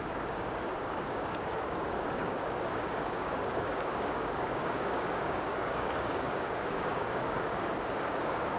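Steady heavy rain falling, an even rushing hiss with no breaks.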